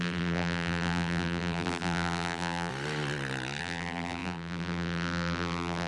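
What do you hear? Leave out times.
Off-road racing motorcycle engines revving hard, their pitch rising and falling with throttle and gear changes as the bikes race by.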